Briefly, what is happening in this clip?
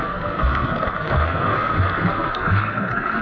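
Muffled underwater water noise from a submerged action camera: a steady low rumble and bubbling.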